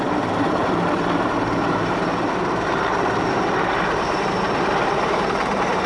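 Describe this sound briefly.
Sikorsky S-64 Skycrane heavy-lift helicopter hovering low, with steady rotor noise and a thin high turbine whine, while it takes on fire retardant through its snorkel hose.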